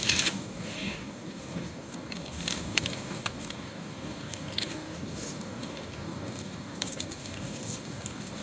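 Small clicks, taps and rustles of a wet nylon cast net and river pebbles being handled as fish are picked out of the net, over a steady low rush of flowing water.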